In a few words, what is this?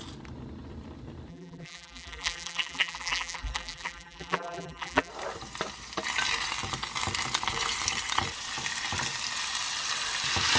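frying food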